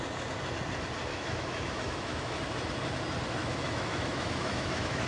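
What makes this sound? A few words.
train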